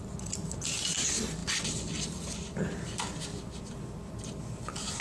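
Sheets of paper being slid and handled: faint rustling with a few light taps, mostly in the first half, and one more tap near the end.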